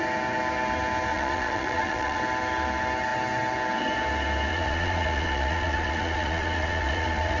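CNC turning lathe running, its spindle turning a metal bar while the tool takes roughing cuts: a steady machine whine made of several held tones. A deep hum comes in about halfway through and holds.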